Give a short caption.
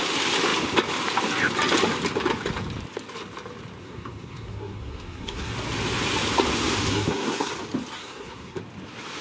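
Dump truck tipping its load of rock and dirt.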